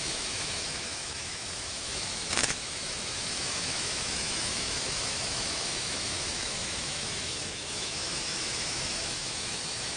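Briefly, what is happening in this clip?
WLtoys V929 mini quadcopter's small electric motors and propellers whirring as a steady high hiss, dipping and swelling briefly a few times as it manoeuvres.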